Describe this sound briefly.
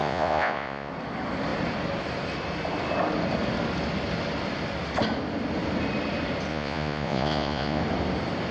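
Liebherr 974 demolition excavator running under load while its jaw attachment tears and crushes the steel plate of a double-walled oil tank. Steady machine noise runs under metal grinding, brief high squeals and sharp clanks here and there.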